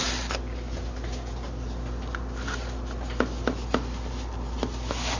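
Knife working through a pan of buttermilk cornbread in a foil pan: a brief rustle at the start, then a few soft clicks and taps from the blade against the foil, over a steady low hum.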